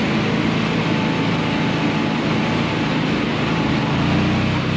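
Vehicle engine running steadily, a low even drone.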